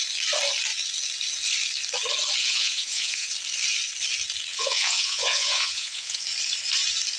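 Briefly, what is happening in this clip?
Cooked rice sizzling as it fries in oil in a metal pan, stirred and turned with a metal spatula that scrapes and taps the pan.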